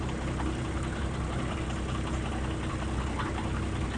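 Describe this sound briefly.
Steady rushing of water gushing from an outlet into the canal, under a continuous low mechanical hum with a thin steady tone, like an engine idling.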